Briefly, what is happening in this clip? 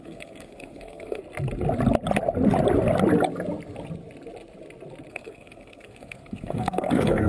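Scuba diver breathing through a regulator underwater: a brief hiss on the inhale.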